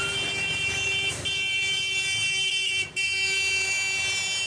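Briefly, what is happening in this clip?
Fire engine siren rising in pitch.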